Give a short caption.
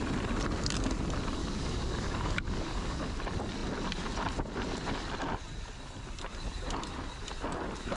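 Mountain bike descending a dirt and rock singletrack: tyres rumbling over the ground, with many short knocks and rattles from the bike over bumps and wind on the microphone.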